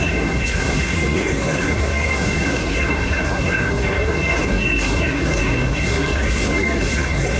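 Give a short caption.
CN freight train rolling past: a loud, steady rumble of wheels on rail, with a steady high ringing over it.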